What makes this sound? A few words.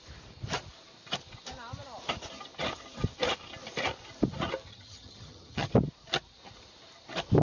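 bamboo pole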